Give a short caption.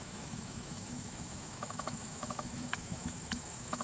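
Steady, high-pitched insect chorus: a continuous shrill trill with no break.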